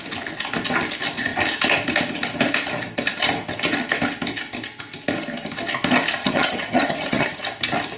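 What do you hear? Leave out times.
A spoon stirring a glue and shaving-cream slime mixture in a plastic tub: a continuous run of irregular scrapes and clicks.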